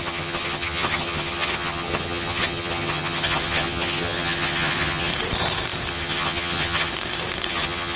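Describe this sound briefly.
Flux-cored arc welding on carbon-steel plate: the welding arc gives a steady, continuous hiss.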